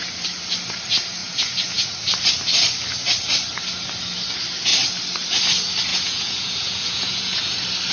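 Pop-up lawn sprinkler spray heads watering, a steady hiss of spray with a fine flickering spatter of water as the second zone runs.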